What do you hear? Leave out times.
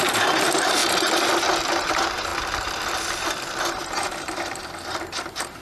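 Scratch-built battery-powered RC car's motor and gears whirring as it drives on asphalt.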